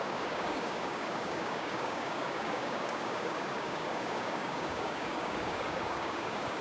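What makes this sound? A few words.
stream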